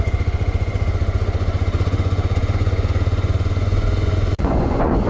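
Motorcycle engine running steadily under way, a pulsing low rumble. About four seconds in, the sound breaks off for an instant and the engine comes back a little louder.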